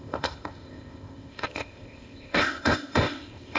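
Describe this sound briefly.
Scattered sharp metallic clinks and knocks as small metal spikes are worked out of a wooden frame holding wrought iron balusters.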